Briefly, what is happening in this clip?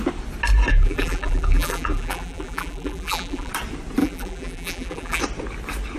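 Close-up chewing and lip-smacking of cooked sea snail (conch) meat, a steady run of irregular wet clicks. There are a few dull low thumps in between.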